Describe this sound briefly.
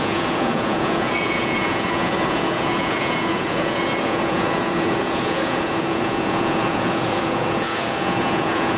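Steady industrial machine noise from a CNC woodworking machining centre and its loading robot running, a dense rush of sound with steady hums.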